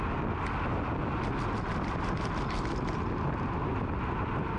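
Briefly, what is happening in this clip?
Steady rush of wind and road noise from riding a Nanrobot D6+ electric scooter at speed, heavy on the low end, with a faint steady whine underneath and a few brief hissy flurries.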